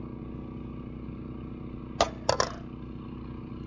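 A serving utensil knocking three times in quick succession against the cauldron of campfire plov as it is dug into, over a steady low hum.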